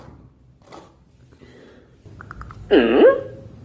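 A sharp click, then faint taps, then a colorpoint cat gives one short meow about three seconds in, its pitch dipping and rising again.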